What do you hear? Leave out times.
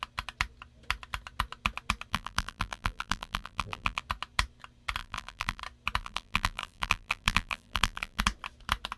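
Typing on a Hello Ganss HS75T mechanical keyboard with Silver Linear switches and DS PBT Cherry Awaken keycaps: a fast, steady run of keystrokes.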